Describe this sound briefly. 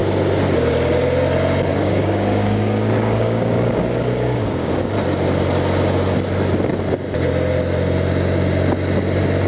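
Honda Crosstourer's V4 engine running under way at a steady cruise over a constant rushing hiss.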